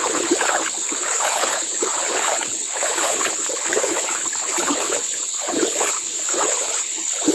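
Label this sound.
wading footsteps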